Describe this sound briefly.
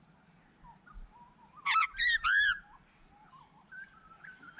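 Australian magpie carolling.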